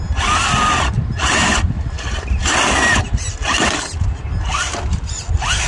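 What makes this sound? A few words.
RC car motor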